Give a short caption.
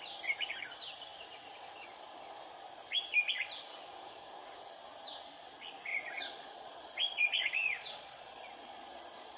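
Red-whiskered bulbuls singing.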